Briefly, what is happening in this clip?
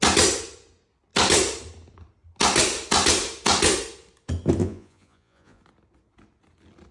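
Air-powered upholstery staple gun firing staples into a motorcycle seat base.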